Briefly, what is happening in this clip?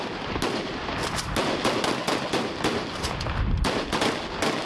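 Rapid rifle gunfire, shot after shot in quick bursts with brief pauses between them.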